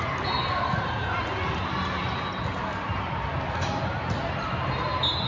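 Volleyball rally in a large, echoing hall: a steady wash of crowd chatter with a few sharp hits of the ball. A short high squeak comes near the start and another near the end.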